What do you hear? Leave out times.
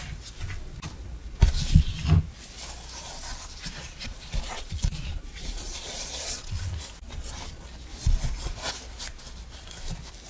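Gloved hand rolling a fried doughnut through a bowl of fine coating powder: soft, irregular brushing and rustling of powder and glove, with dull thuds as the doughnut knocks and presses against the ceramic bowl.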